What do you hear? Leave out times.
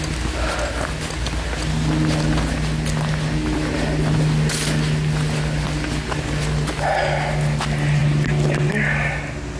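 Footsteps on a dry dirt forest trail with a few sharp knocks.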